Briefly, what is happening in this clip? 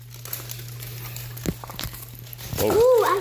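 Plastic toy wrapping crinkling as it is handled and pulled open.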